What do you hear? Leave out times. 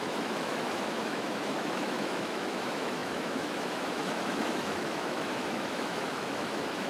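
Floodwater of a rain-swollen river rushing and churning through rapids: a steady rush of water, its level and tone changing abruptly several times.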